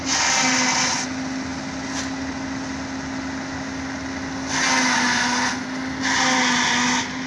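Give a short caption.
Tractor-driven fodder chopper running at a steady hum.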